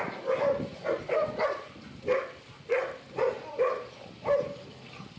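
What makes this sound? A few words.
dog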